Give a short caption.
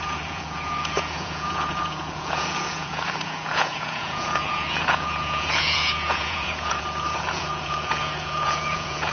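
A vehicle's reversing beeper sounding a high beep again and again, over a steady low engine hum.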